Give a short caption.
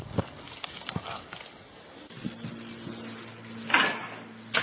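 A string of sharp knocks and impacts.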